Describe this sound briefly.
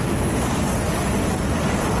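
Jet airliner's engines.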